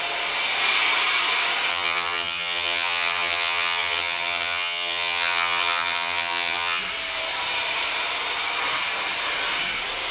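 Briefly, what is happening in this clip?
Handheld cordless vacuum cleaner running steadily, a motor whine over an airy hiss, the pitch dipping slightly now and then as the nozzle is drawn over a fabric sofa cushion.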